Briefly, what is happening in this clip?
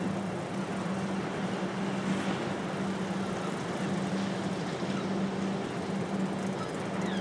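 A steady low engine hum over wind and sea noise.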